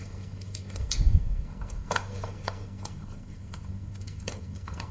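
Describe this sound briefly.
Plastic LEGO Technic parts clicking and knocking as a LEGO motor is handled and fitted onto a test rig, with scattered sharp clicks and a low steady hum underneath.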